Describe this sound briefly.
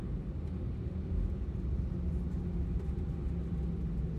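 Cabin noise inside an Airbus A319 on its landing rollout.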